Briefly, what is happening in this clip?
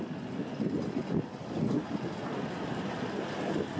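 Rumble of a vehicle driving slowly over a rough unpaved street, heard from inside the cabin, with the engine running and the body and suspension rattling and knocking over the bumps.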